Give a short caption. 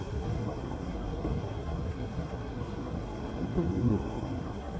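Steady low rumbling noise.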